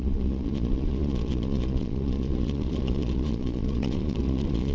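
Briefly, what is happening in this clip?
Steady cabin rumble of a Boeing 737-800 rolling out on the runway just after landing, its CFM56 engines and wheels heard through the window seat.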